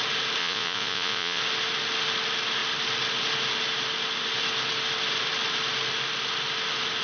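Steady hiss with a constant hum tone, unchanging throughout; no bounces, squeaks or other distinct sounds stand out.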